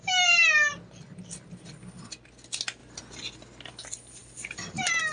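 A cat meows twice, once just after the start and again near the end, each call about half a second long and falling in pitch. Faint clicks and rustles come in between.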